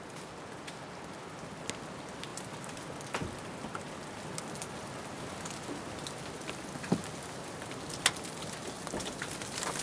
Guilhemot, Gabre, France - Rain in forest
Rain in forest with some wind, some drops on the van, Zoom H6
March 2018